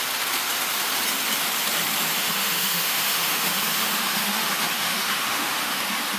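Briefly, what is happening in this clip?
00 gauge model trains running on the layout: a steady rumbling whir of locomotive motors and wheels on the rails, with a low hum that swells and fades as the trains pass.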